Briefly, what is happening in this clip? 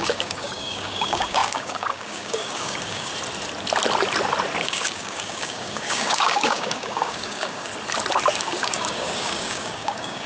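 Kayak paddle strokes in shallow river water.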